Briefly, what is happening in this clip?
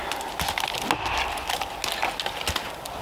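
Rinaldi Calabria axe, its edge freshly filed to a flatter profile, chopping into a fallen tree trunk.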